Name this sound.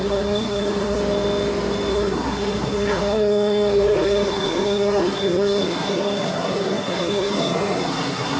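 fire truck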